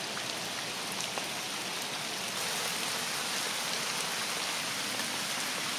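Rain falling on an umbrella overhead: a steady hiss with faint ticks of single drops.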